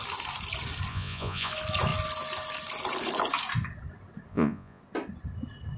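Water poured in a stream into a stainless steel pot of radish curry for about four seconds, then stopping, as water is added to the kuzhambu before it is brought to the boil. A couple of soft knocks follow.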